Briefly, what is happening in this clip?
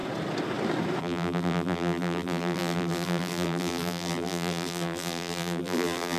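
Automatic car wash heard from inside the car.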